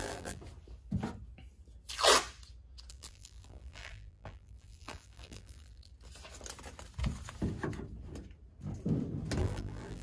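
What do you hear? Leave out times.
Blue painter's tape being pulled off the roll and torn, heard as several short rips at irregular intervals.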